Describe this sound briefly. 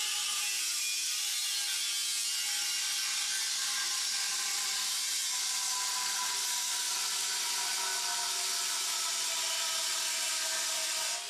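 Angle grinder with a cutting disc slicing into the steel wall of a car LPG tank.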